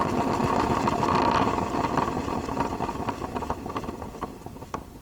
Sound effects > Objects / House appliances
250726 - Vacuum cleaner - Philips PowerPro 7000 series - head wheel spin 2
7000, aspirateur, Hypercardioid, MKE-600, MKE600, Sennheiser, Shotgun-mic, Shotgun-microphone, Single-mic-mono, vacuum